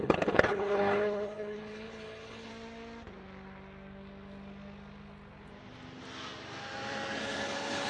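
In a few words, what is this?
rally car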